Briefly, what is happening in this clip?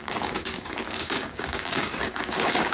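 Wrapping paper crinkling and rustling as a wrapped present is picked open by hand.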